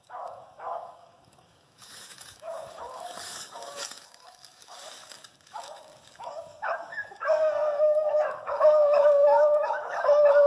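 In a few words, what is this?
beagle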